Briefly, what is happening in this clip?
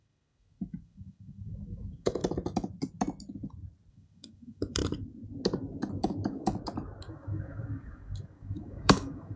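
Computer keyboard typing in several quick bursts of key clicks.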